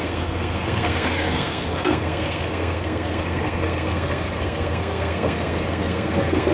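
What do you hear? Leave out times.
Chicken pieces frying in spice paste in an aluminium pot, stirred with a wooden spatula: a sizzle that swells and fades with the stirring, and a few sharp knocks of the spatula against the pot. This is the chicken being browned in the masala (kosha).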